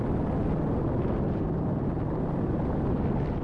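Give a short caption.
Eurocopter helicopter in flight: steady, loud rotor and turbine noise.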